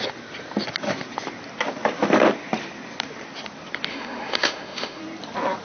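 Cardboard toy box being handled: scattered light taps and rustles, with a louder rustle about two seconds in.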